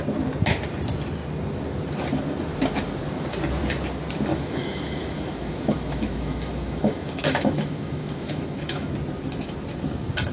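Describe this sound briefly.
Irregular metallic clicks, clinks and knocks of hand tools and loose parts while an HID lighting ballast is dismantled and components are levered and cut off its circuit board.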